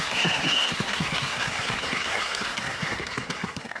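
Studio audience applauding, fading away toward the end, with a short high whistle about half a second in.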